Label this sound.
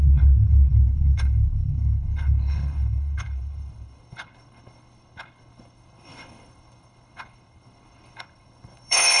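phone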